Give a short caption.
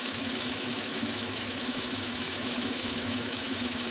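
Kitchen sink faucet running steadily, a constant stream of tap water pouring into the sink basin with no change in flow.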